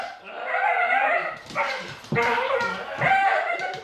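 Bull terrier making weird vocal noises while tugging on a toy: a string of about four drawn-out, wavering cries with short breaks between them.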